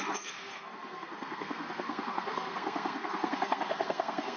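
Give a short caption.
Helicopter with a two-bladed main rotor flying close by.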